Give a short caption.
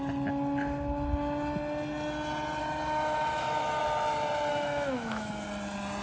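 Electric motor and propeller of a half-scale RQ-7 Shadow RC plane running steadily overhead.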